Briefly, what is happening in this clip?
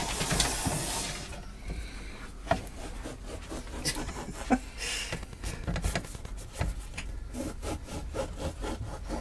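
A long slicing knife sawing through crusty bread rolls on a plate, in a run of quick back-and-forth strokes.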